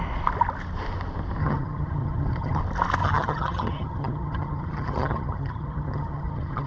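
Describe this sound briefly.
Wind buffeting the microphone and choppy sea water lapping and sloshing around a kayak, with a few short splashes as a landing net is worked in the water to land a snapper.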